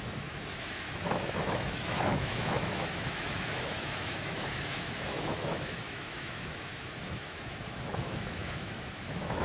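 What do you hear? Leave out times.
Heavy surf breaking on a rocky shore, with strong wind buffeting the microphone.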